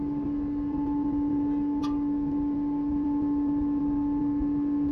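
A steady mechanical hum at one constant pitch over a low rumble, with a faint click about two seconds in.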